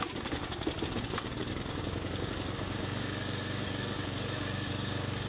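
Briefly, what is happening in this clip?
Mountfield petrol lawn mower engine catching after a pull-start.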